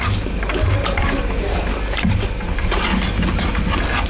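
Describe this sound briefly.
Close-miked eating by hand: wet chewing, lip smacks and squishing as fingers mix rice and curry on a steel plate, with many short sharp clicks coming irregularly. A steady low hum sits underneath.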